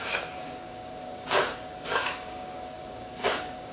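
Metal spoon scooping coarse sea salt from a small glass bowl and tipping it into a stainless-steel mixing bowl. Short scrapes and clinks come about every two seconds, each followed by a softer one.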